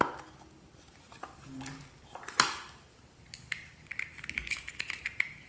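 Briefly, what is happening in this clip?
Plastic toy containers and lids being handled and opened by hand: scattered clicks, taps and short rustling, crinkling bursts.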